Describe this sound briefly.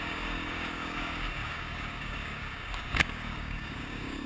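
Suzuki DR-Z dual-sport motorcycle's single-cylinder four-stroke engine running at a steady cruise under the rush of wind over a helmet-mounted camera.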